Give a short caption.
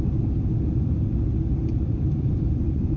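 Steady low rumble of cabin noise inside a Boeing 777-300ER airliner in flight: engine and airflow noise, loud and unchanging.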